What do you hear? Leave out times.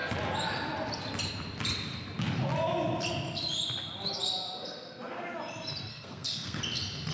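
Basketball game on a hardwood gym court: the ball bouncing and players' shoes and bodies thudding on the floor, mixed with players shouting and calling out, all echoing in a large gymnasium.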